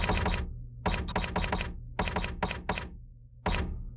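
Typewriter keys striking in quick runs of four to six strokes with short pauses between, and a single stroke near the end.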